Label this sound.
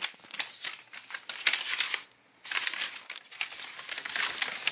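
packaging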